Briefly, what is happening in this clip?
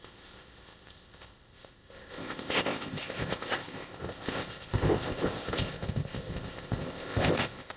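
Inflated latex balloons being squeezed, rubbed and scratched with fingernails, a squeaky rubbery scraping that comes in three stretches with quiet gaps between.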